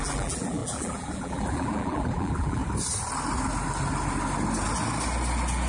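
SDLG wheel loader's diesel engine running under load as the bucket pushes into a pile of waste, with a short hiss about three seconds in. The engine grows louder near the end.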